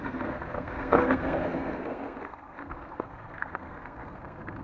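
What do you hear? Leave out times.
Ride noise of a 2017 Santa Cruz Hightower mountain bike on rocky dirt singletrack: tyres crunching over gravel and stones, with the bike rattling over the bumps.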